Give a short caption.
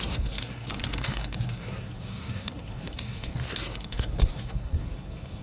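Via ferrata climbing gear being handled: irregular metallic clicks, jangles and scrapes of carabiners and lanyards against the steel safety cable and rock, with low rumbling on the microphone between them.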